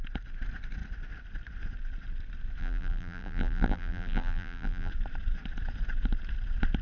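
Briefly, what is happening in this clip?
Scott Genius full-suspension mountain bike ridden fast downhill on a wet dirt trail. Wind buffets the camera microphone and the tyres rumble over the ground, with frequent sharp knocks and rattles from the bike.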